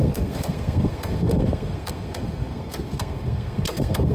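A dozen or so sharp, irregular plastic clicks and light clatter as the wiring harness connectors are pressed and seated onto the new ignition coils of a 2012 VW GLI's engine.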